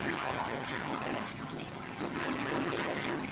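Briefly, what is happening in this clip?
Milk poured from a plastic carton into a bath of water, splashing and churning as a hand stirs the water.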